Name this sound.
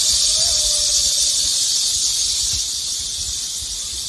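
insects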